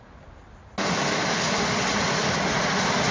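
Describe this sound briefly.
Kazan Ansat air-ambulance helicopter's twin turboshaft engines and rotors running up on the ground before takeoff.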